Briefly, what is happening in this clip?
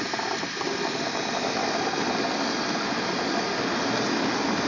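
A model Class 37 diesel locomotive and its wagons running on the layout.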